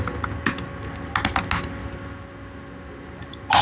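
Typing on a computer keyboard: scattered keystrokes, a quick run of several about one and a half seconds in, and a louder cluster of keystrokes near the end.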